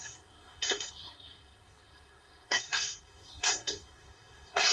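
A plastic spoon and a glass plate knocking and clinking against a glass mixing bowl as grated boiled potato is scraped into it: about half a dozen short knocks, the loudest near the end.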